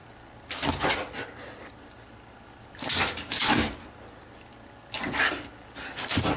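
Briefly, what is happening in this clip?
Siberian husky pawing at a fabric cushion dog bed.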